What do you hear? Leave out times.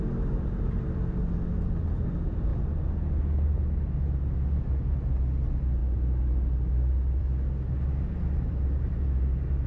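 Four-wheel-drive vehicle driving along a gravel track, with a steady low rumble of engine and tyres.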